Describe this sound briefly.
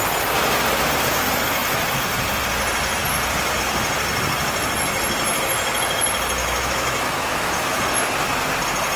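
City street traffic.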